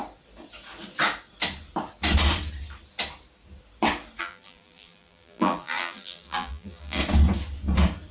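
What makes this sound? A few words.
plastering trowel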